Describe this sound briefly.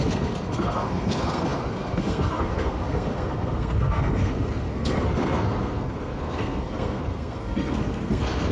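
Freight train of railroad tank cars rolling past, a continuous rumble of the cars with irregular clicks and knocks from the wheels on the rails.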